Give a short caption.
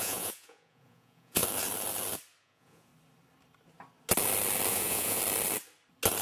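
Tesla coil discharging, its sparks crackling in loud bursts.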